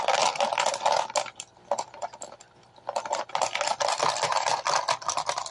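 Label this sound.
gold pan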